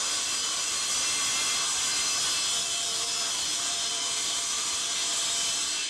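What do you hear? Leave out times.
Table saw running and ripping through a plywood panel, with a steady whine from blade and motor.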